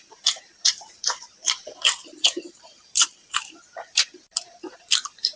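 A man chewing a curry meal with his mouth open, making wet, smacking mouth clicks about two to three a second.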